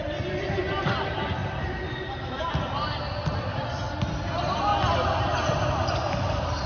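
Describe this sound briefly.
Game sounds from a basketball court: the ball bouncing on the hardwood floor, sneakers squeaking in short chirps, and players' voices calling out.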